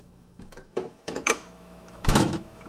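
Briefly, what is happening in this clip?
Household handling sounds in a kitchen.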